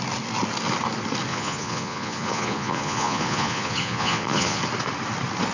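A horse's hooves walking on a sandy arena: a faint, uneven patter of hoofbeats, with a few sharper clicks between four and five seconds in.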